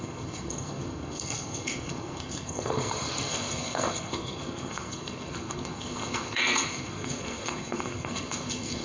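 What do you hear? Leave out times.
Porcelain cup and saucer handled on a tiled floor while milk is poured into the saucer: soft scrapes and splashes.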